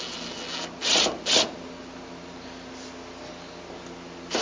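A few short scraping sounds from a steel truck fender being worked into alignment on its mounts, over a steady low hum.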